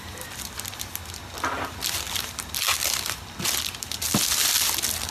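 Packaging crinkling and rustling as it is unwrapped, with a sharp crackle about three seconds in and a denser rustle near the end.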